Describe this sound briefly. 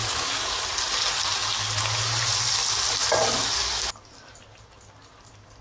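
Chopped tomatoes sizzling in a hot nonstick wok as a wooden spatula stirs them into the onion and spice base, with a couple of louder scrapes of the spatula.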